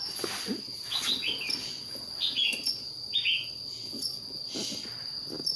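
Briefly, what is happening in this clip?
Insects trilling steadily on one high note.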